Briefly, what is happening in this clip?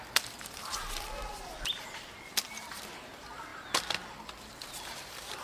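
Garden scissors snipping through lemon stems on the tree.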